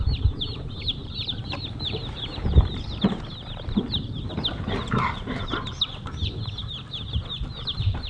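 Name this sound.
chick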